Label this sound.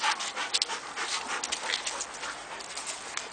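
dog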